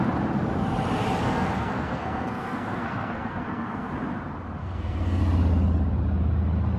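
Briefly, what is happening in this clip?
Highway traffic passing close.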